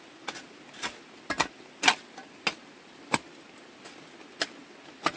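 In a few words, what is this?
hoe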